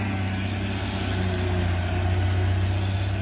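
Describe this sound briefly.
Diesel engine of a Mitsubishi cargo truck working up a steep incline.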